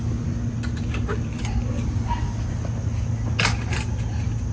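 A steady low hum with scattered faint clicks and one sharper click about two-thirds of the way through.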